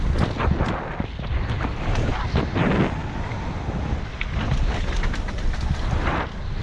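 Wind rushing over a helmet-mounted GoPro's microphone as a mountain bike rides fast down a dirt trail, with tyre noise on the dirt and many short knocks and rattles as the bike goes over bumps.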